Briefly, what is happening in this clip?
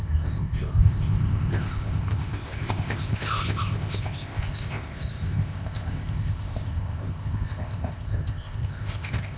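Engine of an open safari game-drive vehicle running steadily with a low, even hum.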